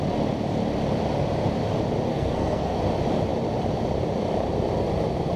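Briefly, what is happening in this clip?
A B-17 Flying Fortress's four Wright R-1820 Cyclone radial engines running steadily at low power on the ground, a loud, even drone.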